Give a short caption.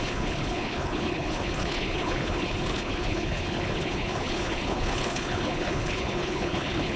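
Steady engine and tyre noise heard inside the cabin of an express bus cruising at highway speed.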